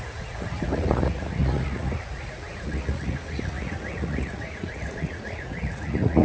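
A car alarm sounding, a rapid warbling tone rising and falling about four times a second, over a low outdoor rumble with wind on the microphone.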